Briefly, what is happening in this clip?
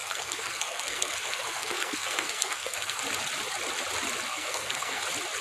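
Shallow rocky creek running over stones, a steady, bright rush of flowing water.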